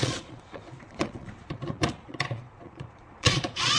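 Gear-change cables and shifter mechanism under a Mini Cooper S being handled, giving a string of light clicks and knocks as the cable ends are worked to pull them off. Near the end a louder, longer noise with a squealing tone in it.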